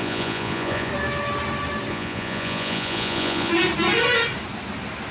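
Sliced onions sizzling in hot oil in a steel kadai, with a vehicle horn sounding loudly for about a second, a little over three and a half seconds in.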